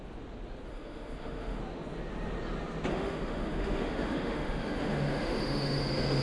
paris, subway station, nation
dense traffic in the afternoon, a train arrives
cityscapes international: socail ambiences and topographic field recordings